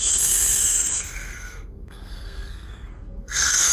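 A man's loud, hissing breaths, twice: a long one lasting about a second and a half at the start, and another near the end.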